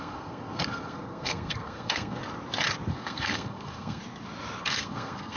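A garden tool digging into topsoil: seven short scrapes, about one every two-thirds of a second, with a brief pause near the middle.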